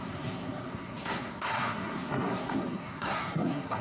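Several short, sharp rustles and taps as hands in plastic gloves handle and roll thin pastry wrappers on a tray.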